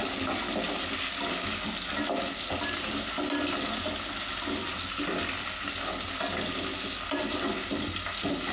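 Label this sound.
frying meat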